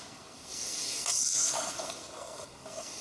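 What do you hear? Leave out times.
Camping cookware clinking and scraping as cooked Spätzle are lifted out of a pot that still holds a little water.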